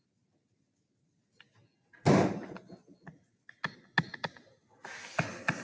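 A single thump about one and a half seconds in, followed by scattered light taps and soft scratching of a stylus drawing on a tablet.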